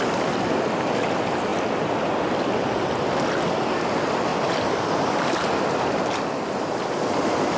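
Sea surf breaking and washing over shallow water, a steady rushing.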